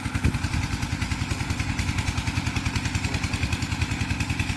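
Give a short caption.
A small engine idling steadily with an even, fast pulsing beat.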